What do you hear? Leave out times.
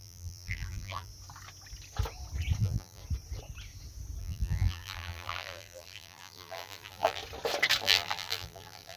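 Hand-held mesh scoop net dragged and lifted through a shallow muddy puddle: irregular sloshing and splashing of water.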